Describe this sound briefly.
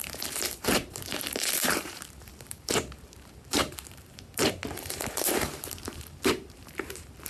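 Glossy slime squeezed, pressed and stretched by hand, giving irregular sharp pops, clicks and crackles as trapped air pockets burst.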